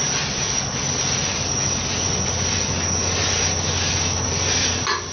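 Paper towel held in metal tongs being wiped back and forth across an oiled, hot steel griddle top, a soft repeated rubbing swish, under a steady low hum and a thin high whine. A sharp click comes about four and a half seconds in.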